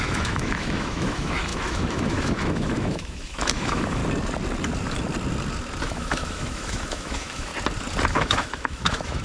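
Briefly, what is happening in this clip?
Mountain bike being ridden down a dirt and rock trail: tyres rolling over rough ground, with frequent sharp rattles and knocks from the bike over bumps, under a steady low rumble of wind on the microphone.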